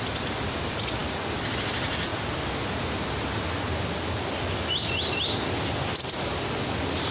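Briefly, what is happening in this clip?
Forest ambience: a steady rushing hiss with a low hum underneath, and birds giving short, scattered chirps and calls throughout.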